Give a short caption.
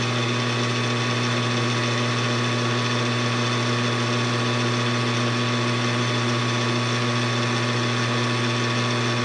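Metal lathe running steadily: a constant low hum with several steady higher tones over it, as the tool turns a small model-engine lifter down in diameter.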